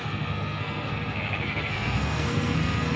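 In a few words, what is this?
diesel engine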